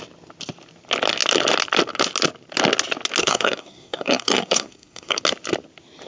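Plastic food packaging being handled and opened, heard as a run of short, sharp rustles coming in several clusters.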